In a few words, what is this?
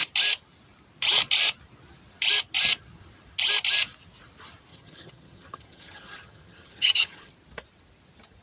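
scraping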